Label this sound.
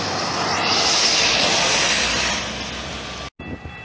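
train horn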